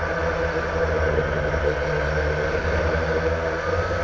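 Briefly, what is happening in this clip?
Blade 350 QX quadcopter's electric motors and propellers whining, heard from the camera mounted on the craft.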